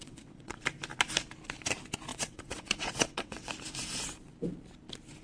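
Crisp paper rustling and crackling as a hand-made paper surprise packet is unfolded and opened: a run of short sharp crinkles, with a longer rustle about four seconds in.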